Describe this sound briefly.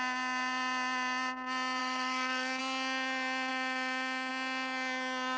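Small model-airplane glow engine running revved full out, a steady high buzz with many overtones.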